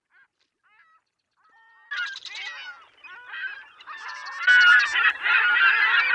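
A flock of gulls calling: a few faint, scattered calls at first, then from about two seconds in many overlapping calls that grow loud in the last couple of seconds.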